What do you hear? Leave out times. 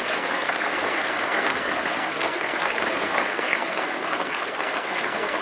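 A large audience applauding: a dense, even clatter of many hands clapping at once.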